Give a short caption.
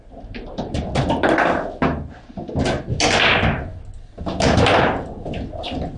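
A foosball table in play: an irregular run of sharp knocks and thunks as the ball is struck by the players on the rods and the rods are slammed.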